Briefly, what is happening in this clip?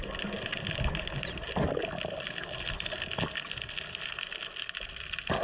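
Underwater sound picked up through a camera housing while freediving: bubbles gurgling and water moving, with scattered clicks and knocks.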